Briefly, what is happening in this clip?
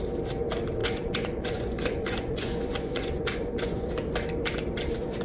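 A deck of tarot cards being shuffled by hand, cards slipped from one hand to the other in a run of quick, irregular light clicks and flicks.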